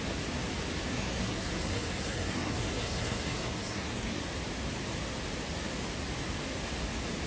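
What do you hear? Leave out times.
Steady rushing of a waterfall: water pouring over a dam wall and crashing onto the rocks and pool below.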